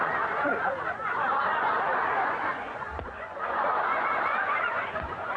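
Audience laughing and chattering in waves, with two dull knocks about three and five seconds in.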